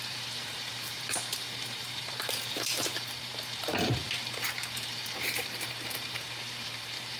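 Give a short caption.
Beef cubes frying faintly in a pan, with a few light clicks and taps from seasoning shakers handled over it.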